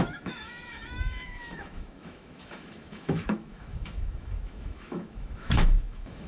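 Cabin door latch clicks and a long squeak follows, as of the door's hinges as it opens. A few knocks and a loud thud near the end follow.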